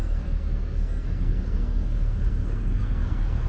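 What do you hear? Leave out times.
Road traffic.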